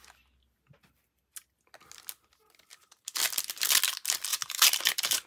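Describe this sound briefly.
Foil wrapper of a Magic.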